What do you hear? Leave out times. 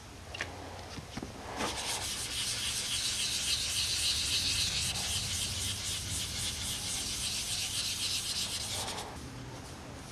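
Hand wet-sanding of a cured Marine-Tex epoxy patch in fiberglass gelcoat with fine-grit wet sandpaper: an even, high-pitched hiss in three long stretches, with short pauses and a few light taps between them.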